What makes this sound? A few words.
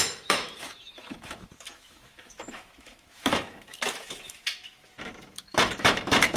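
hammer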